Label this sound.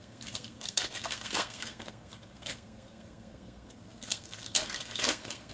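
card pack wrapper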